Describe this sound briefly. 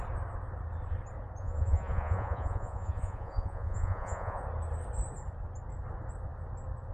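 Small birds giving high, thin calls throughout, over a steady low rumble from distant forestry machinery working in the woods.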